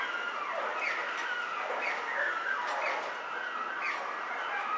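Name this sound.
roller shutter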